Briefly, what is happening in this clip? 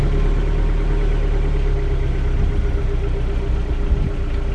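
Small four-cylinder off-road engine, that of a 1986 Suzuki Samurai, idling steadily close by with a constant low hum.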